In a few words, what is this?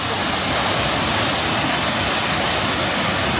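waterfall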